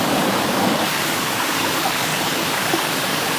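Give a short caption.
Steady rushing of a waterfall cascading over rocks.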